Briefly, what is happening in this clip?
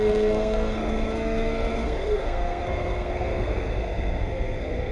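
Mazda Miata race car's four-cylinder engine heard from inside the cockpit, pulling hard and climbing in pitch.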